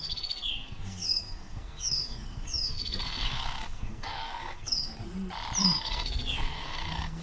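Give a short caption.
A bird calls over and over in short, high chirps that fall in pitch.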